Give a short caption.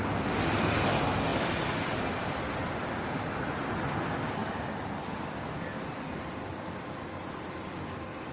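Motor traffic passing on a city road.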